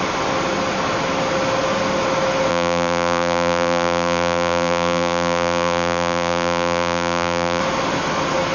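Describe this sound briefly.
Makino a51nx horizontal machining center running.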